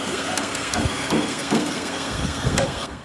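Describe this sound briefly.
Steel rickshaw chassis parts being handled and knocked together as the rear axle and leaf spring are fitted to the frame: several metallic knocks and clanks over a steady workshop hum.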